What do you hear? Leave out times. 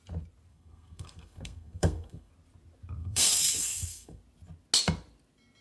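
An aluminium Pepsi can being handled: scattered taps and knocks as fingers and nails grip it and it touches the table.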